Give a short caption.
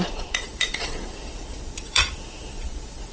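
A few light clicks of tableware on a plate as chili sauce is spooned onto it.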